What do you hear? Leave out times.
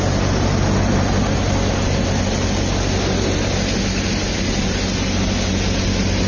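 MM Punni CS-model multi-crop thresher running steadily while threshing chickpeas: a constant loud mechanical drone with a low hum under a rushing hiss of grain and chaff.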